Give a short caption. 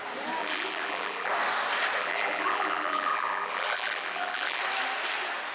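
Ice hockey game in an echoing arena: scattered sharp knocks and slams from sticks and the puck striking the boards, over spectators' voices.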